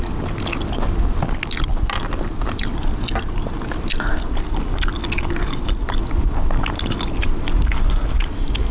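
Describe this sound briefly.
Close-miked eating of spicy sea snails: wet chewing and mouth sounds, with many small clicks as the shells are handled and the meat is pulled out.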